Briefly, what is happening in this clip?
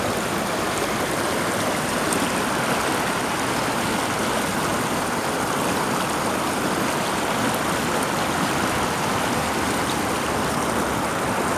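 Shallow stream water flowing and rippling, a steady, even rush of water.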